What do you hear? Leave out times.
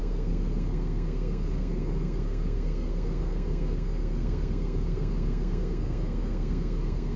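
Low rumble of a car's engine and cabin as picked up by a dashcam, steady while waiting in traffic.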